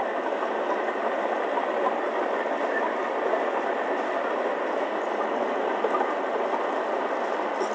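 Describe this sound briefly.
Barsetto BAE02 espresso machine's built-in grinder grinding coffee beans straight into the portafilter.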